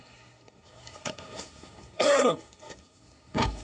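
A man coughing and clearing his throat after a drink went down the wrong way: a loud harsh cough about two seconds in and a shorter, lower one near the end.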